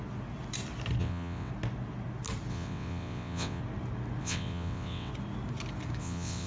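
Fingers pressing and squeezing fluffy slime, giving a handful of sharp sticky clicks and pops spread out, the loudest a little past two seconds in, with small crackles near the end. A steady low hum runs underneath.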